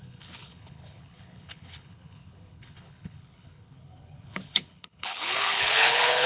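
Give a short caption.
Electric angle grinder with a sanding disc running on the hatchet's steel head.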